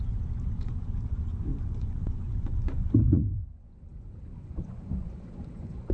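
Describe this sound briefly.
Steady low rumble around a fishing kayak at the ramp.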